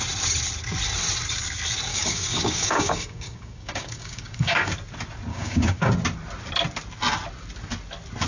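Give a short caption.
Hands handling the head of a bench milling machine while fitting a collet chuck.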